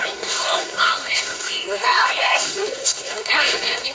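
Several young people's voices talking and calling out over one another, the words not clear.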